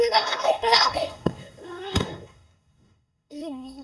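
A young child laughing and shrieking in a high voice, with two sharp clicks a little after a second in, then a short pause and more voice near the end.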